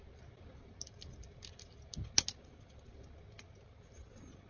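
Small plastic parts of a Mobility Joint Gundam figure being handled, giving faint scattered clicks and taps, with one sharper click about two and a half seconds in.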